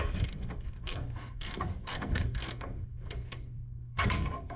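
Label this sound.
ratchet wrench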